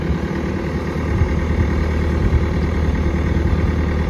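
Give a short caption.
Yanmar rice combine harvester's diesel engine idling steadily.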